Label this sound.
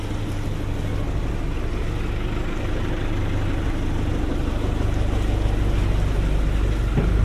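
motorboat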